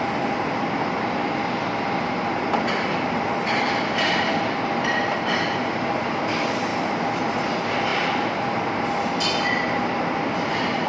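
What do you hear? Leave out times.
Steady roar of a commercial kitchen around a charcoal grill, with a constant hum running through it and a few short, light metallic clinks.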